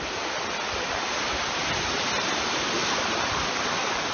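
Ocean surf breaking and washing up the beach: a steady rushing of water that fades in at the start.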